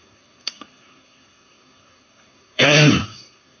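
Mostly quiet room with one faint short click just under a second in, then near the end a single brief voiced sound from a person, a short wordless vocal noise that rises and then falls in pitch.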